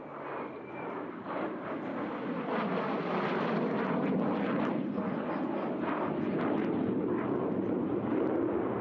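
Jet noise from a Mikoyan MiG-29's twin Klimov RD-33 turbofan engines as the fighter manoeuvres overhead. It is loud throughout, grows louder about two and a half seconds in and then holds, with a crackling edge.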